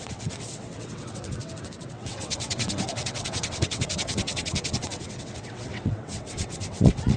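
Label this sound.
head massage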